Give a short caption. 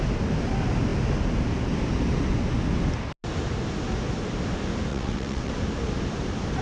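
Steady rush of whitewater pouring over falls and through rapids, heaviest at the low end.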